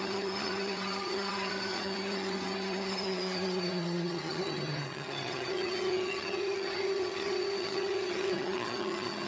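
CNC router with its spindle and dust extraction running, a steady drone like a vacuum cleaner with a constant whine. A second tone glides down in pitch between about two and a half and five and a half seconds in.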